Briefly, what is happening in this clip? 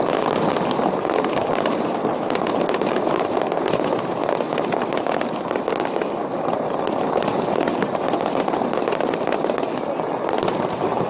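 Aerial fireworks shells bursting in quick succession.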